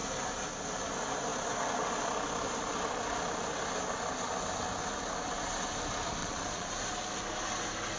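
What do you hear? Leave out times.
Helicopter turbine and rotor noise as the helicopter passes overhead and climbs away: a steady whine and rush over a low throb.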